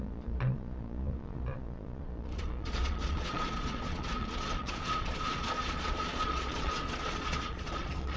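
Window-blind slats rattling in a rapid clatter as a cat paws and tugs at them, starting about two and a half seconds in after a few faint clicks.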